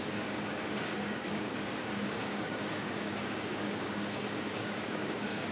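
Sack printing press running: a steady mechanical hum with a repeating clatter.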